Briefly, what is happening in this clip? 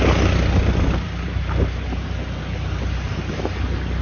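Wind buffeting the microphone over the steady low rumble of a moving vehicle, with irregular dull thumps throughout.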